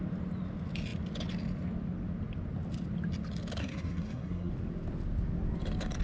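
Steady low rumble of strong wind and sea, with a few faint scrapes and crunches of sea urchins being handled and opened.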